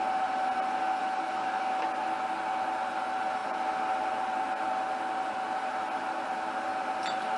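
Steady machine hum with a strong single held tone, unchanged throughout, with a faint click about one and a half seconds in and another near the end.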